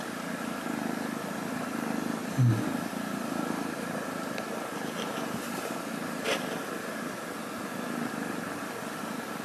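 Kitten purring steadily, a low continuous rumble, while its head is scratched. A single dull thump about two seconds in is the loudest moment.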